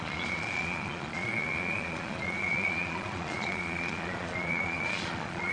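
Steady low engine drone with a short, slightly rising high chirp repeating about once a second over it.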